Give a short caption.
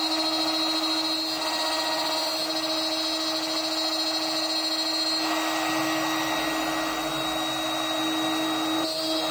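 CNC router's HSD electrospindle running at speed with a steady high whine while drilling into a PVC plate.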